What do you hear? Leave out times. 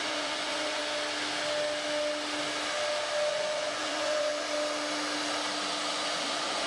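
CNC wood router's spindle running at high speed while its bit engraves a wooden board: a steady whirring hiss of the cutting, with a steady hum that fades in and out several times as the cutter moves.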